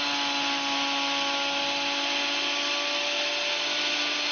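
Parkside PADM 1250 planer-thicknesser running and taking a very light pass on a hard oak board fed through the thicknesser: a steady whine over a strong hiss.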